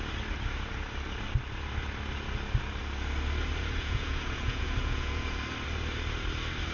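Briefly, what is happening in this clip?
Go-kart running flat out from the driver's seat, its pitch rising and falling over and over as it speeds up on the straights and slows for the corners, with wind rumbling on the microphone.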